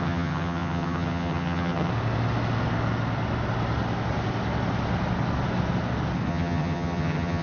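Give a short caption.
Massey Ferguson 760 combine harvester working, its six-cylinder Perkins diesel engine running steadily with a constant low hum.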